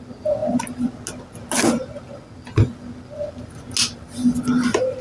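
Hands handling a small plastic-wrapped cardboard box: scattered light clicks, taps and soft rustles, with a sharper click about one and a half seconds in and the loudest about three and a half seconds in.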